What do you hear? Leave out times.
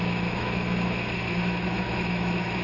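Motorcycle engine running at a steady pitch.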